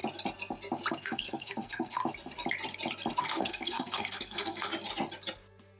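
Wire whisk beating eggs and oil in a glass bowl: a fast, even run of clicks and clinks as the wires strike the glass, several strokes a second. It stops shortly before the end.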